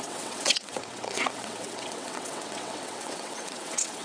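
Steady hiss of light rain with a few short, sharp taps, the loudest about two-thirds of a second in.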